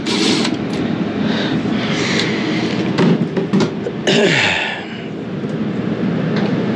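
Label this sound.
cordless drill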